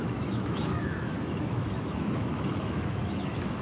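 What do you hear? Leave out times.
Steady low rushing of wind on the camcorder microphone and the flowing Ganges river.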